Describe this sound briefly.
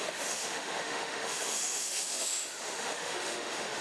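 Cars of a mixed freight train rolling past close by: a steady clatter and rumble of steel wheels on the rails, with short high-pitched wheel squeals several times.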